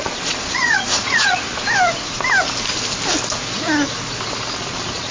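Australian kelpie puppies whimpering: a run of short, high squeals that rise and fall, about two a second, dying away near the end.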